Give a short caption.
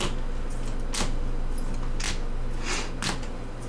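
Trading cards being handled one at a time during a card recap.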